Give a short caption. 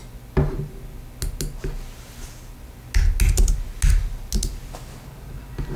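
Typing on a computer keyboard: a few scattered key clicks.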